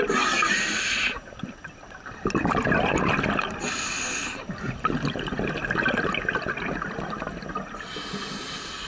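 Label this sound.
scuba bubbles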